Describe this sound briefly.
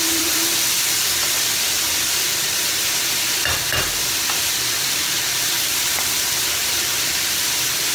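Stir-fry of French beans, carrot and minced pork sizzling steadily in a wok with a little added water, as a wooden spatula scrapes and turns it. A few sharp knocks of the spatula against the wok.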